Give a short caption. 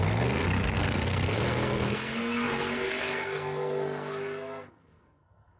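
Race car accelerating hard.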